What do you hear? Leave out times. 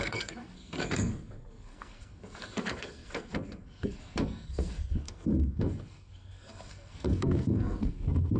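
An enclosed cargo trailer's door and metal latch hardware being worked by hand: a run of irregular knocks, thunks and clanks.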